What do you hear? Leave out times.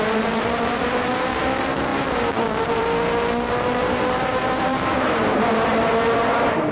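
BMW M3 race car's four-cylinder engine running hard, its pitch climbing and falling again and again as it accelerates, changes gear and slows for bends.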